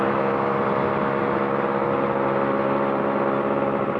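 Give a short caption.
Yamaha RX two-stroke single-cylinder motorcycle engine running at a steady highway cruise.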